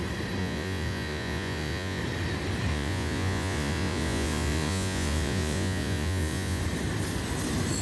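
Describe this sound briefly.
Florida East Coast Railway freight train.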